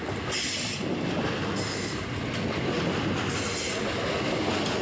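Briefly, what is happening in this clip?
Freight train hopper wagons rolling past close by.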